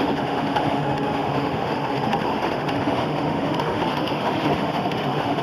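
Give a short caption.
Steady rushing noise of heavy rain and car tyres through standing floodwater, heard from inside a moving car.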